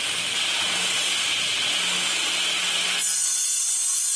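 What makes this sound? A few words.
table saw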